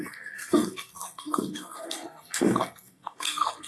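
Close-miked wet chewing and lip-smacking as a person eats rice and meat by hand, in irregular short clicks and squelches. The loudest smacks come about three-quarters of a second in and again past two and a half seconds.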